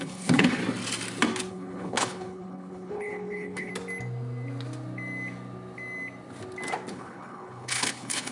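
Panasonic Bistro oven's touch panel beeping with short, high, same-pitched beeps as the temperature and time are pressed in. Before that there is clatter of a baking tray being handled, and near the end a cluster of knocks as the tray goes into the oven.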